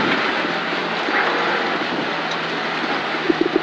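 Rally Mini Cooper's engine and road and tyre noise heard from inside the stripped cabin, running at steady, easing revs as the car rolls through the stage finish.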